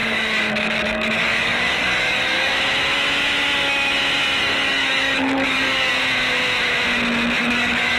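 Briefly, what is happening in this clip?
Sport motorcycle engine running hard at race pace, heard from an onboard camera.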